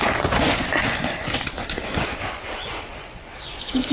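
Two sharp knocks, then dry horse feed tipped from a scoop into a feed bowl near the end, landing with a thump.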